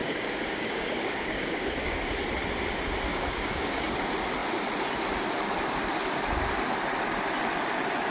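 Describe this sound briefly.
Shallow river rushing over stones in a rocky rapid, a steady wash of running water.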